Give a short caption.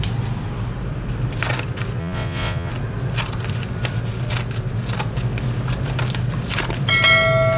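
Freshly restored Japanese steel scissors made in 1983 snipping through paper as a test cut: a scatter of sharp snips and metal clicks of the blades.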